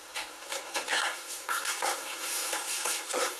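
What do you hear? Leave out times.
Scattered light clicks and knocks from hands handling an inkjet printer's plastic parts as the ink cartridges are pulled from the print-head carriage.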